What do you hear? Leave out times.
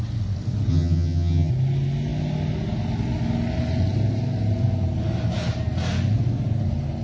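Classic Holden sedans driving slowly past one after another, their engines giving a steady low rumble.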